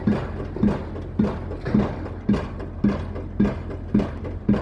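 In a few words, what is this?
pile driver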